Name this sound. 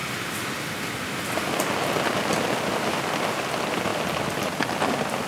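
rain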